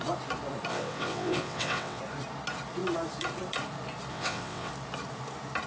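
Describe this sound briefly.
Minced garlic frying in oil in a nonstick pan, stirred with a wooden spatula: a light steady sizzle with irregular sharp clicks.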